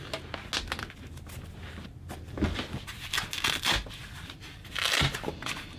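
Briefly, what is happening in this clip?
Clothing and knee supports being pulled on and handled.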